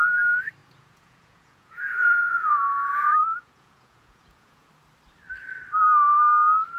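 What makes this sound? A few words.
whistling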